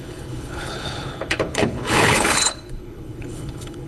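Socket wrench working a 13 mm nut off an exhaust mount: two sharp metal clicks about one and a half seconds in, then a short clattering burst of metal on metal.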